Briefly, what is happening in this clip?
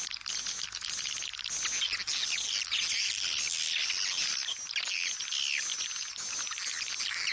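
Swiftlet lure call: dense, high-pitched twittering and chirping of edible-nest swiftlets.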